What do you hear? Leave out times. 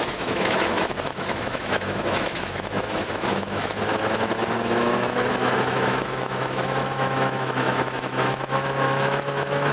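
Car engine heard from inside the cabin as the car is driven on a rutted ice and snow track, revving up and dropping back several times as it accelerates and shifts. Frequent knocks and rattles from the car running over the rough, rutted surface.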